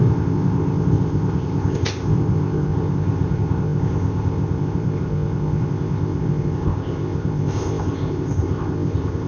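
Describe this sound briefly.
Steady low rumbling background noise with a few sharp clicks.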